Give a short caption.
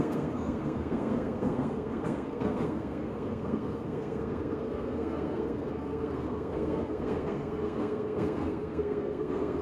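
Metro train running between stations, heard from inside the carriage.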